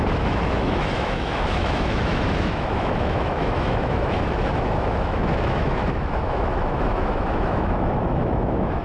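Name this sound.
wind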